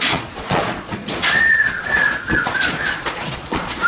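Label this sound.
footsteps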